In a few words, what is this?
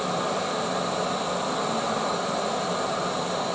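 camping stove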